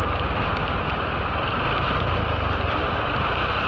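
Motorcycle riding on a wet road, its engine running at a steady cruise with a low hum that rises and falls gently, under a steady rush of wind and road noise.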